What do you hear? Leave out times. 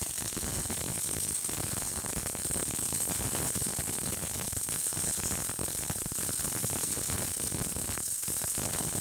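MIG/MAG welding arc from an Oerlikon welder laying a weld bead on steel plate.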